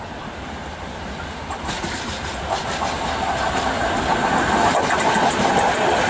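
Steam locomotive approaching along the track, heard from between the rails, growing steadily louder. A run of sharp rail clicks sets in about one and a half seconds in and grows denser as it nears.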